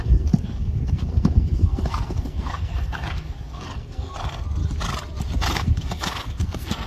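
A horse cantering on sand footing, its hoofbeats thudding in an even rhythm of about two strides a second.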